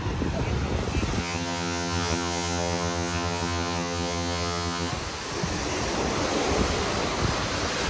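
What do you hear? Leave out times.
Surf breaking and washing up on a sandy beach.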